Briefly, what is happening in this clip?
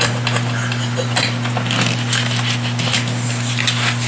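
Irregular clicks and small metallic taps of a screwdriver and fork terminals being worked against the screws of a stove's terminal block, over a steady low hum.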